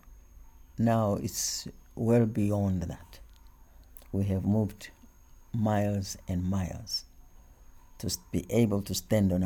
Emerald Hill, Harare, Zimbabwe - Mavis Moyo and women taking matters in their own hands…
...Mavis tells one story of rural women taking matters in their own hands…